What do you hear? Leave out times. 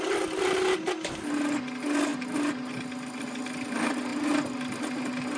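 Wood lathe running with a steady motor hum while a hand-held gouge cuts a spinning epoxy resin and bamboo blank, the rough scraping noise of the cut over the hum.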